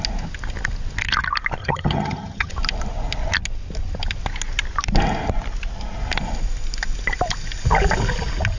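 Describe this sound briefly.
Underwater water noise picked up by a submerged camera.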